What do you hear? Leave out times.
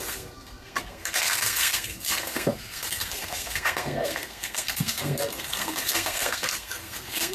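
Plastic cling film crinkling and crackling in quiet, irregular rustles as it is stretched over a glass dish and pressed down around the rim.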